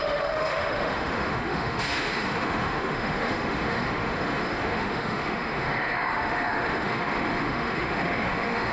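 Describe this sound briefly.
New York City subway train running through the station: a steady rumble of wheels on rail.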